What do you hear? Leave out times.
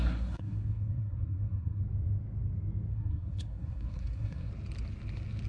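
A low steady rumble on the microphone.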